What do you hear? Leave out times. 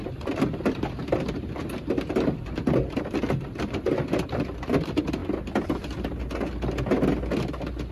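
Rain drumming steadily on the roof and windscreen of a Mercedes car, heard from inside the cabin as a dense patter of drops.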